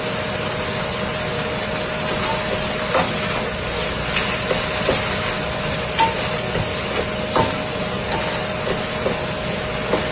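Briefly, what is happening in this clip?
Chopped leafy greens sizzling in a frying pan while a spatula stirs them.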